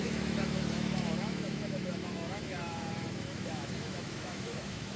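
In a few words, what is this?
conversation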